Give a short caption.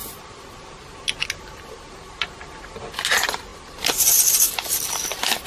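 Small plastic jars of purple seed beads and sequins handled, opened and shaken out.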